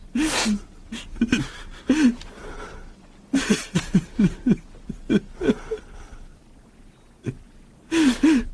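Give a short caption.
A young man sobbing hard.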